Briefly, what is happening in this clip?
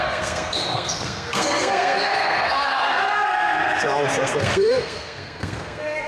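Basketball game sounds in a large echoing hall: a ball bouncing on the wooden court again and again, short high squeaks of sneakers, and people's voices calling out.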